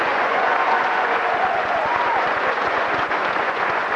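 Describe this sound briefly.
Audience applauding steadily in a large hall, with a few faint voices heard over the clapping.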